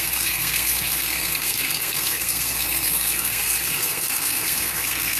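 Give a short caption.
Steady, even hiss with a low hum beneath it, unchanging throughout and with no distinct knocks or clicks.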